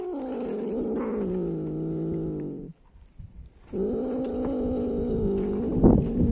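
A cat giving two long, low, drawn-out yowls, the first sinking slowly in pitch, the second starting after a short pause. A few close knocks sound near the end.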